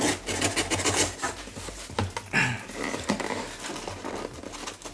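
Packing tape and a paper shipping label being peeled and torn off a cardboard box, in irregular rips and rustles.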